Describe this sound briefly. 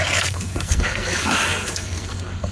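Shallow tide-pool water sloshing and trickling as someone wades through it.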